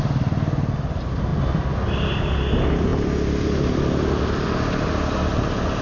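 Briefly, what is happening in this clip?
Small commuter motorcycle's engine heard from the rider's seat as the bike pulls away and rides along.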